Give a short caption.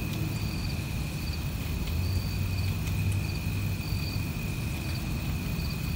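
Insects calling at night.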